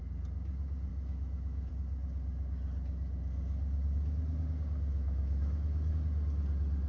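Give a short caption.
Chevy K2500 pickup's engine running at low speed as the truck crawls over rocks, growing steadily louder as it comes closer.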